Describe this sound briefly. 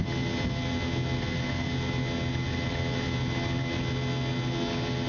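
A Boeing 717's rear-mounted Rolls-Royce BR715 turbofan at takeoff thrust, heard from inside the cabin right beside the engine: a steady loud roar with a held high whine.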